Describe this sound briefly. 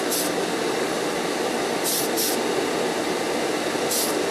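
Spray booth extractor fan running steadily, with six short hisses of an aerosol can of primer.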